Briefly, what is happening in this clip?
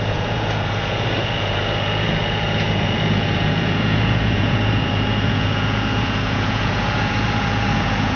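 Tractor with a rear-tine tiller running steadily, a thin whine riding over the engine note.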